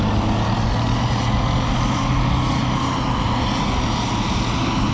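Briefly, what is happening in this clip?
M109 155 mm self-propelled howitzer on the move, its Detroit Diesel 8V71T V8 running steadily under the clatter of its tracks.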